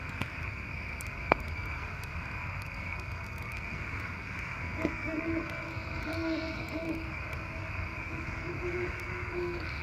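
An owl hooting: two quick runs of low hoots starting about four and a half seconds in. Behind it a steady chorus of crickets and a few faint crackles from a campfire.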